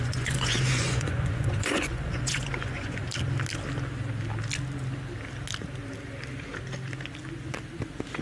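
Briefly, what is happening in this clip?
A person chewing a mouthful of rice and fish curry eaten by hand, close to the microphone, with many sharp, irregular wet clicks and smacks of the lips and tongue.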